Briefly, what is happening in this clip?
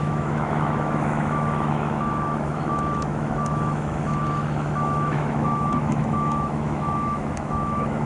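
A vehicle's reversing alarm beeping steadily and evenly over a steady engine drone that slowly fades.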